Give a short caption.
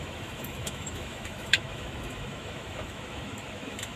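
Car on a rough road, heard from inside the cabin: a steady low rumble of engine and tyres.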